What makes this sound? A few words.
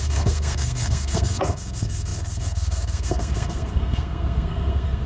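abrasive pad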